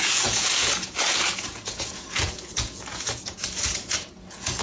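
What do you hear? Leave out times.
Baking parchment rustling and crinkling under hands that twist strips of puff pastry with poppy-seed filling, with light taps and handling noises throughout.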